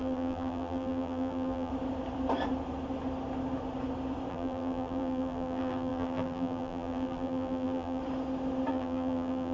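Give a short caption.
Electric welder laying tack welds onto sheared-off bolt stubs.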